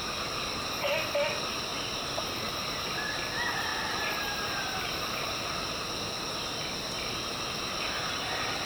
Green House Hostel, 桃米里 - Crowing sounds
Frogs chirping, Early morning, Crowing sounds
Zoom H2n MS+XY
Puli Township, Nantou County, Taiwan, 11 June 2015, ~05:00